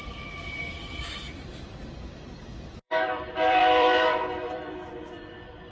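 Metra Electric bilevel electric train running past with a steady rumble and a steady whine of several tones. After a brief dropout, a train horn sounds loudly for about a second as a chord of several tones and fades away.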